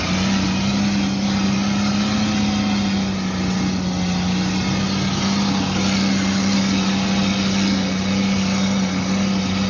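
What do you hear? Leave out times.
Jeep Cherokee XJ-based rock buggy doing a burnout on bare rock: the engine dips briefly.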